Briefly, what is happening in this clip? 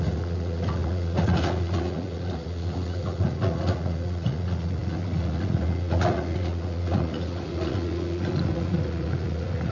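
Komatsu hydraulic excavator digging a ditch: steady diesel engine drone with a whine that shifts in pitch as the hydraulics work, and a few knocks and scrapes of the bucket on stony soil.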